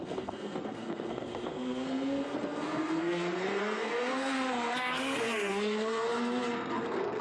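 Ferrari 458 Italia's 4.5-litre V8 with a loud aftermarket 'F1' exhaust accelerating hard, its note climbing steadily for about three seconds, dipping briefly at the top, then holding high before easing off near the end.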